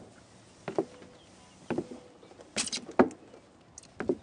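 Footsteps on grass: soft thumps about once a second, with one sharper, louder step about three seconds in.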